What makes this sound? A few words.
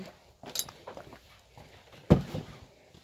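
CD case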